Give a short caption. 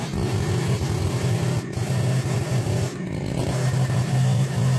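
Two-stroke chainsaw cutting steadily as it rips a log lengthwise into planks.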